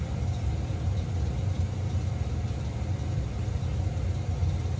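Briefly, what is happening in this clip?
Steady low rumble that stays even throughout, with no distinct sounds over it.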